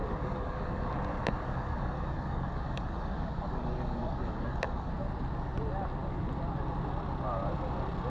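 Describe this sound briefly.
A vehicle engine idling steadily under a murmur of people's voices, with scattered clicks.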